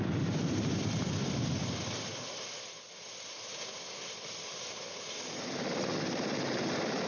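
Westland Sea King helicopter running with rotors turning: a steady rush of rotor and twin Gnome turboshaft noise with a thin, high turbine whine over it. The deep rumble drops away about two and a half seconds in and partly comes back near six seconds.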